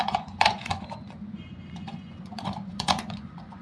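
AA batteries being fitted into the plastic battery compartment of a toy RC remote control: a handful of sharp plastic clicks and knocks against the spring contacts, loudest near the start and about three seconds in, over a steady low hum.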